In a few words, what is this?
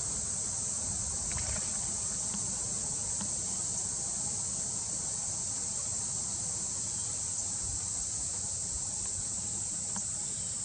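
insects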